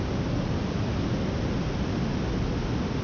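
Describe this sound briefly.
Linville Falls' whitewater cascades rushing steadily through the rock gorge: a loud, deep, unbroken rush of falling water.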